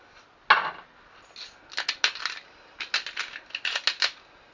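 Hand-held salt and pepper grinders being twisted, giving short runs of quick gritty clicks, with one louder knock about a second in.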